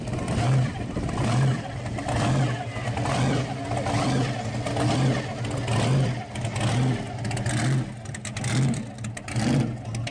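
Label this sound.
car engine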